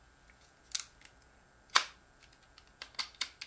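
Sharp plastic clicks and taps from a small camera field monitor being handled and its buttons worked: one click about a second in, the loudest a second later, then a quick run of about five clicks near the end.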